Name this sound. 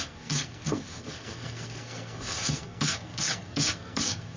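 eraser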